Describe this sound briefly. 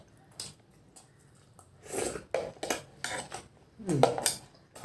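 A spoon scraping and knocking against the inside of a thin plastic food tub as the last of the food is scooped out, in a quick series of short scrapes.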